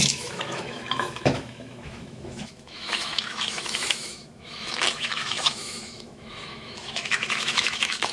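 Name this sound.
toothbrush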